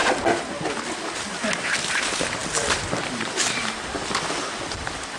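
Indistinct background voices, with scattered light taps of footsteps on stone paving.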